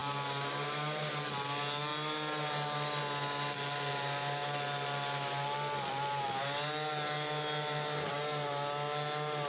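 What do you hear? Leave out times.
Echo 2620T two-stroke string trimmer running at high throttle while cutting grass, its engine pitch wavering as the load changes.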